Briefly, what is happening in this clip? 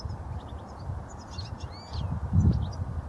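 European goldfinches calling: many short, high chirps and quick twittering sweeps scattered throughout. Wind rumbles on the microphone.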